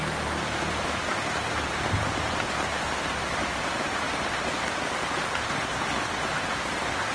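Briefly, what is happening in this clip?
Steady rain falling on palm and banana leaves, an even hiss that does not let up.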